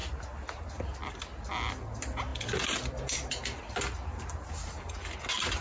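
Scattered clicks and clunks of a 2011 Raleigh Swift folding bike being folded up by hand as its handlebar stem is released and folded down, with the loudest knocks coming close together near the end.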